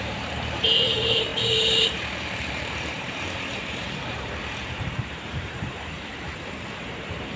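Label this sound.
train horn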